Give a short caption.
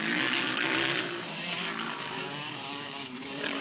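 Motocross dirt bikes revving on the track, their engine pitch rising and falling over and over.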